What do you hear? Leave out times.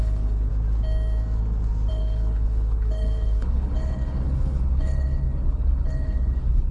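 Car heard from inside its cabin, moving slowly over a pebble riverbank: a steady low engine and tyre rumble.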